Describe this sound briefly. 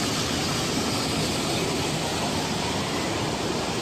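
Swollen floodwater rushing and splashing over rocks in a concrete-walled creek channel, a steady rushing noise.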